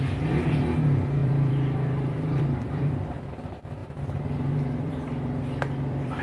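A steady low engine hum, with a few faint higher sounds near the end.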